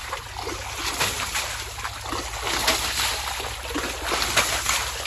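Water thrown from a plastic jug splashing against a tractor's rear hitch and tyres, in a run of irregular splashes and sloshing of shallow water.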